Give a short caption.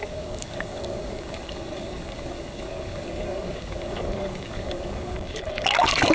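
Muffled, steady water noise with a faint wavering hum, heard through a submerged camera.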